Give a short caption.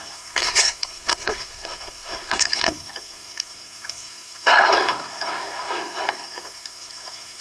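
Runners' footsteps scuffing and swishing through rough moorland grass as they run past close by, in several irregular clusters of rustling footfalls with short gaps between.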